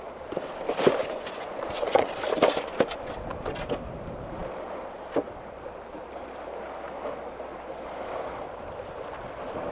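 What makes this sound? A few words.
waves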